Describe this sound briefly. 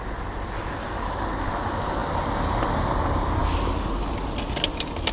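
A car passing on a wet street.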